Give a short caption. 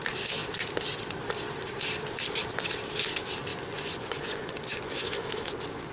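Scored designer paper being folded by hand into an accordion fold.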